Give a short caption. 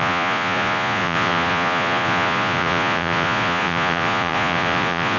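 Steady, loud engine-like running noise with no clear rhythm.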